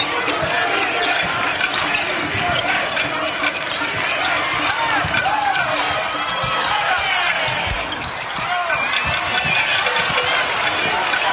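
Live basketball game sound in a large arena: a steady buzz of crowd voices, a ball bouncing on the hardwood court, and many short sneaker squeaks.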